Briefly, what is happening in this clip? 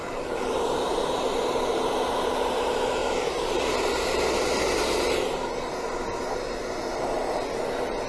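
Hand-held hair dryer on its low setting with a concentrator nozzle, blowing a steady rush of air over wet pour paint.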